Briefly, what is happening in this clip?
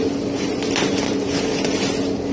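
Black plastic wrapping crinkling and rustling as a parcel is handled, with scattered sharp clicks and taps, the loudest late on. A faint steady hum runs underneath.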